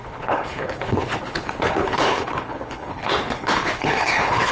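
A cardboard Funko Pop box being opened by hand: irregular sharp clicks and taps of the flaps and packaging, with some rustling.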